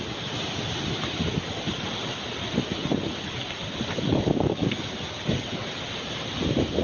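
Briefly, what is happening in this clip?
Waterfall plunging into a shallow rocky pool, a steady rush of falling and splashing water.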